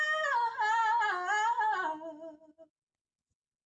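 A woman's unaccompanied voice singing a wordless closing run that steps down in pitch, with a wavering vibrato, and fades out about three seconds in.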